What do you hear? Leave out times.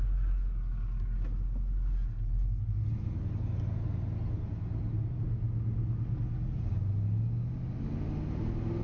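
1970 Chevrolet C10 pickup's engine and road noise heard from inside the cab while driving.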